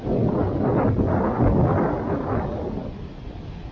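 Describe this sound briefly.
Wind buffeting the microphone.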